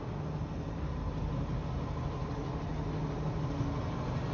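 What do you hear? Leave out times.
A motor running steadily with a low hum, over a background of street noise.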